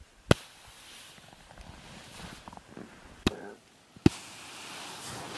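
Hand striking a shovel blade laid on top of an isolated snow column: the loading taps of an extended column test. Four sharp knocks in two pairs, with a steady hiss between them.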